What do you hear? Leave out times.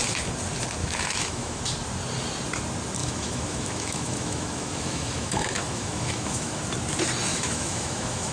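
Scattered light knocks and scrapes as Satanite refractory coating powder is mixed with water in a plastic bowl and stirred with a thin stick.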